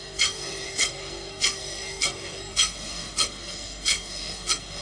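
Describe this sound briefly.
Large horizontal single-cylinder model steam engine running steadily.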